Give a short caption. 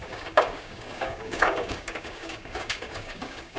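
Wet laundry tumbling in the water of a Bosch Exclusiv Maxx Comfort WFR160A front-loading washing machine's drum during the wash phase.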